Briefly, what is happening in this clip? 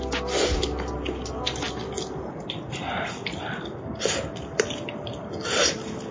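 Close-miked slurping of noodles and broth.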